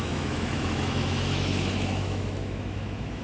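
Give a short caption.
Road traffic.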